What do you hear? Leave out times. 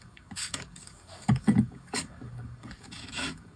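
Small die-cut paper pieces being coloured and handled by hand: scattered soft rubs and scrapes.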